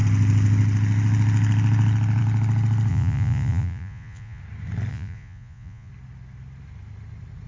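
Old Chevrolet Blazer's engine pulling steadily under throttle as the truck drives off-road, a loud low drone. About three and a half seconds in it drops off sharply to a much quieter running note, swells briefly a second later, then runs on quietly.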